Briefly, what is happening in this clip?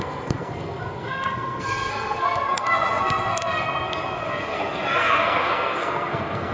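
Unclear shouting from several voices, players and coaches calling across a football pitch in a large indoor hall, with the hall's echo.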